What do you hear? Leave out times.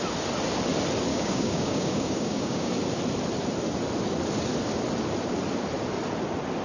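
Ocean surf: waves washing onto a shore in a steady wash of noise that swells and eases slowly.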